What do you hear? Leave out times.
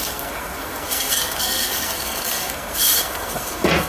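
Gritty bonsai soil mix with fir bark pieces being poured from a metal scoop into a pot, a soft trickling hiss with light clicks and clinks of the grains against the scoop.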